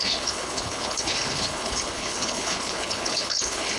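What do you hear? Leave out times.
A person chewing a mouthful of stir-fried pork with carrot and cucumber, soft mouth sounds with a few small clicks.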